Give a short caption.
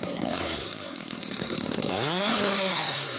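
Gas chainsaw revving up from idle and cutting through a log at full throttle, its pitch dipping again and again as the chain bogs in the wood.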